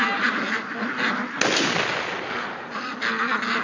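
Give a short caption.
A large flock of domestic ducks, Pekins among them, quacking continuously.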